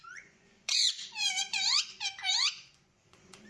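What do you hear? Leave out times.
Caged ring-necked parakeet calling in a quick run of shrill chirps and whistles, some sweeping upward and others dipping down and up.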